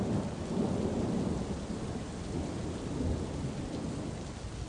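Tropical storm wind and rain: a steady rushing noise that swells and eases a little.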